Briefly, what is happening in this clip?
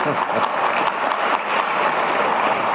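Audience applauding steadily, a dense even clapping, with a few faint voices under it early on.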